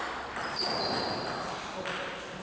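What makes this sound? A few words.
table tennis ball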